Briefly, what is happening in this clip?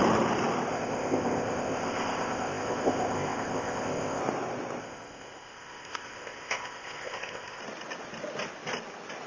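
Steady drone of a light aircraft's piston engine and propeller heard from the cabin.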